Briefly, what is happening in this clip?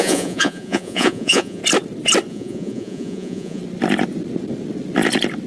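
A bald eagle shifting on its stick-and-grass nest.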